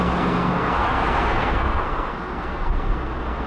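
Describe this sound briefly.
Cars driving past on a city street, engines running.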